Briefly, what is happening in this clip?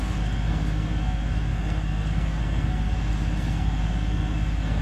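Steady low rumble of road traffic crossing the highway bridge overhead, droning evenly throughout.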